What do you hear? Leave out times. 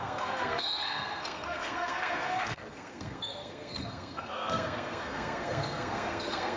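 Basketball gym noise: crowd chatter, sneakers squeaking on the hardwood and the ball bouncing during live play.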